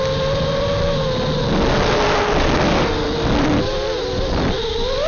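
Eachine TS215 racing quadcopter's motors and propellers whining in flight: a steady tone that bends up and down with the throttle, rising near the end. A rushing noise swells over it about one and a half to four and a half seconds in.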